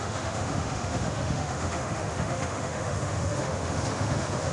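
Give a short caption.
Gurdial 651 self-propelled combine harvester running while harvesting soybean.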